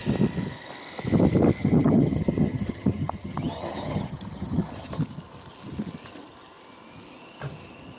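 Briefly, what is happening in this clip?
Electric motor and drivetrain of a Traxxas Slash RC truck whining as it speeds up and slows down, driving on snow with paddle tires.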